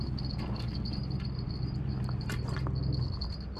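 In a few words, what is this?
engine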